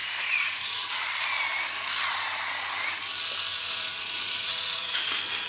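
Hangsun SR150 battery-powered electric callus remover running, its rotating abrasive roller giving a steady small-motor whir. Between about one and three seconds in it turns louder and rougher, then settles back to the steady whir.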